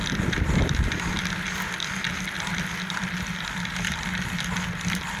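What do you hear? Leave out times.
29er mountain bike being ridden down a dirt trail: tyres on dirt and loose stones with the bike rattling and clicking over the bumps.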